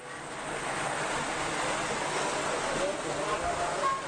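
Loud, steady rushing background noise with faint voices of people talking under it.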